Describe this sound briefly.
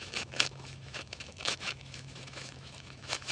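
Dry, papery corn husks being peeled back by hand from a mature rainbow corn cob: a quick run of irregular rustling, tearing crackles.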